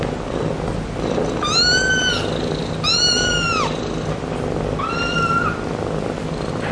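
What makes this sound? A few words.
cat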